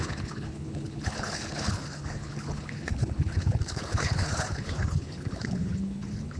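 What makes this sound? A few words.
swimming splashes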